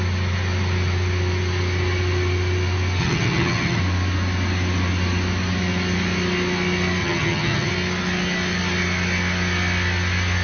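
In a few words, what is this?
rail grinder train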